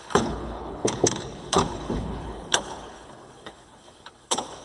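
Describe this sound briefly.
Metal push bar and latch hardware of a wooden double door being pushed and rattled, giving repeated clunks, knocks and thumps in about four bouts with quieter lulls between; the door stays shut.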